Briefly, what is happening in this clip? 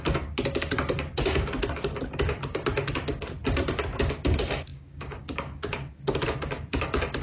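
Keys of a Sony BKE-2010 editing keyboard with stock dome switches being typed on fast with both hands: a dense run of short key clacks, broken by brief pauses a few times.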